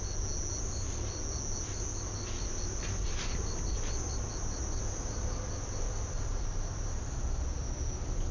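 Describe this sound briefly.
Insects chirping.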